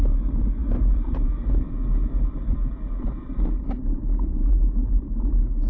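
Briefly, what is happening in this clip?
Trek Farley fat bike ridden along a packed snow trail: a steady low rumble from the wide tyres and the bike, heard through a camera mounted on it, with scattered clicks and rattles from the bike over the bumps.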